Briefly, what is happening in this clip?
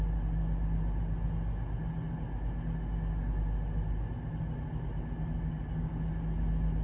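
Train's diesel engine running steadily with a low hum.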